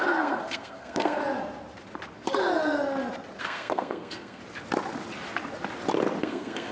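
Tennis rally on a clay court: sharp racket-on-ball strikes about once a second. The first three strikes are each followed by a player's short grunt that falls in pitch. Crowd noise builds near the end.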